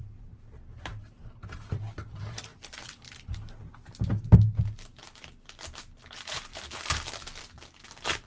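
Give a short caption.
A sealed trading-card box being opened by hand.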